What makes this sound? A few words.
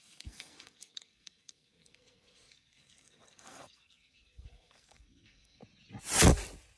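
elephant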